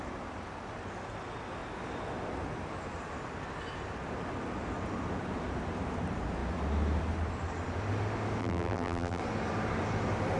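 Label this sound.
background noise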